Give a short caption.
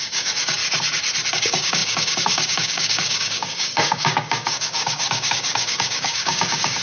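Scouring sponge scrubbing a dark metal pan strewn with gritty white powder.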